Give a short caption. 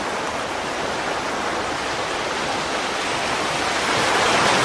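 Steady rushing noise with no distinct events.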